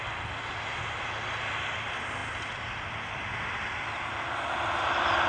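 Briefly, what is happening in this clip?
AGCO Challenger MT775E tracked tractor working under load, pulling a Horsch Joker disc harrow through the soil: a steady engine drone with a dense hiss.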